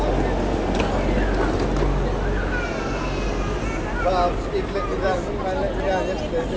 Antwerpen, Belgique - Strohviol player
A very poor person is badly playing strohviol, a small violin coming from Romania.
Antwerpen, Belgium